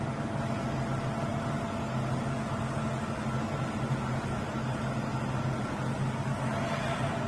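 Asquith Butler Power Centre HPT multi-axis machining centre running: a steady mechanical hum with a few held low tones over an even machinery noise.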